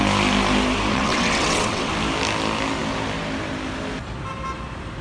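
A motor vehicle's engine running close by and passing, loudest at the start and fading away over about four seconds.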